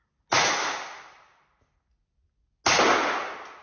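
Umarex Glock 17 Gen 5 CO2 blowback pellet air pistol (.177) fired twice, a little over two seconds apart. Each shot is a sharp report that dies away in the small range room over about a second.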